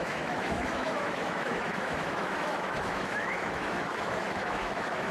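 Audience applauding steadily, with a short rising whistle about three and a half seconds in.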